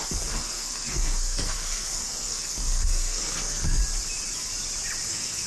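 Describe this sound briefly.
Cicadas droning steadily in a high-pitched chorus.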